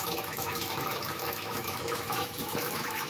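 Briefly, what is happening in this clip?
Bathroom sink faucet running, a steady stream of water splashing into the basin.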